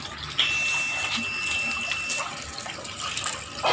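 Water running from a tap and splashing into a full plastic tub, a steady rushing splash. A thin high steady tone sounds for about two seconds starting about half a second in, and there is a short knock near the end.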